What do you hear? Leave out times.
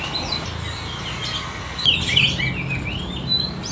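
Oriental magpie-robin (kacer) singing in its cage: runs of short, clear whistled and chirped notes.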